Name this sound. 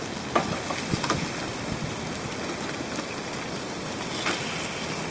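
sizzling meat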